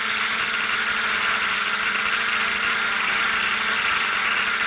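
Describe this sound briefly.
DJI F550 hexacopter's six motors and propellers running in flight, heard from the camera on board as a steady drone and whine whose pitch wavers slightly as the craft manoeuvres.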